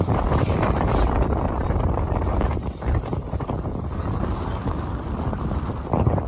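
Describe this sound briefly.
Loud wind buffeting the microphone of a rider on a moving motorbike: a rough, fluttering rush that drowns out most other sound.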